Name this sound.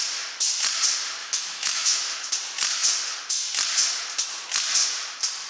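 airsoft gun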